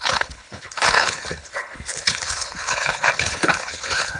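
Cork harvesters' hatchets knocking into cork oak bark as the planks are cut and pried from the trunks: irregular sharp knocks from several workers, the loudest about a second in.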